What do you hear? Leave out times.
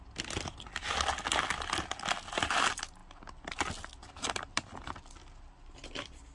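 Plastic instant-ramen packaging crinkling and a seasoning packet being torn open, in several rustling bursts.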